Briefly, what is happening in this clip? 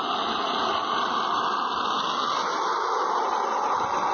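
Steel ball-bearing wheels of a wooden carrinho de rolimã rolling fast on asphalt.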